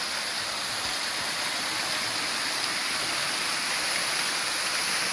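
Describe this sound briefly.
Water from a man-made, pump-fed waterfall pouring and splashing in a steady, even rush, mostly high in pitch.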